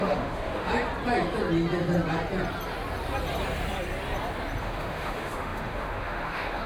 Beitou, Taipei - wedding
The wedding scene in the street, Sony PCM D50 + Soundman OKM II